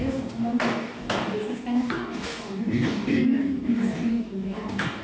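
Speech only: a woman preaching in Spanish.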